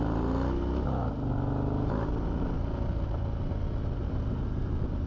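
Harley-Davidson Dyna V-twin through a Bassani Road Rage exhaust, accelerating away from a stop. Its pitch rises for about a second and a half, dips briefly, then runs on more steadily, with a short click about two seconds in.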